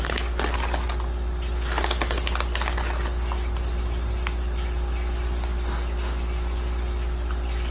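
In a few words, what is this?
candy bag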